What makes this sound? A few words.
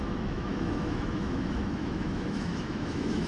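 freight train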